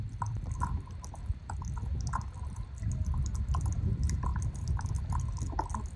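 Water sloshing and bubbling against a phone in a plastic waterproof cover as it moves underwater and through the surface, muffled, with many small clicks and pops.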